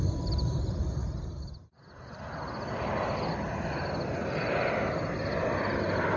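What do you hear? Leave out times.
Jet airliner engines rumbling as the planes fly past. Later, a jet passes low overhead and its engine whine slides down in pitch as it goes by.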